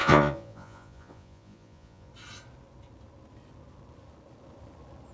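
A single loud metallic clank with a short ring just after the start, as metal hardware is handled while bolting the frame together. A brief rustle or scrape follows about two and a half seconds in, then faint outdoor background.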